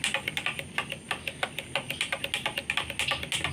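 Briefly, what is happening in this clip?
A metal spoon clinking against a drinking glass while stirring a drink.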